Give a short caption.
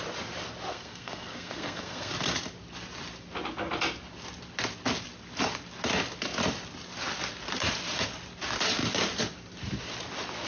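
Plastic bubble-wrap packaging and a plastic bag crinkling and crackling irregularly as they are handled and pulled off a boxed item.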